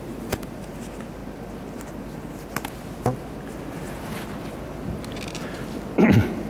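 Handling noise at a lectern microphone: a few sharp clicks and taps as a face mask is pulled off, then a man coughing into the microphone about six seconds in, followed by a smaller thump.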